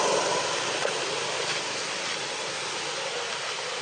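Steady outdoor background hiss, with one short click about a second in.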